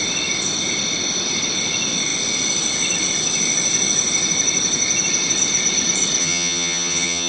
recorded at Iracambi, a NGO dedicated to protect and regrow the Atlantic Forest
Muriaé - MG, Brazil, 28 July 2017